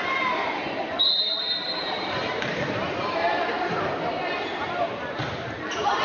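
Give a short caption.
Echoing volleyball gym with spectator chatter and shouting throughout.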